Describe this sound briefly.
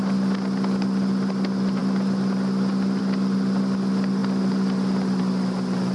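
Airboat engine and air propeller running steadily, a loud droning note.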